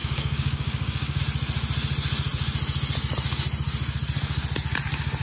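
High-pressure herbicide spray gun hissing as it sprays a jet onto undergrowth, over the steady, fast-pulsing run of a small petrol engine (Robin 3.5) driving a power sprayer pump. A few light clicks come about four and a half seconds in.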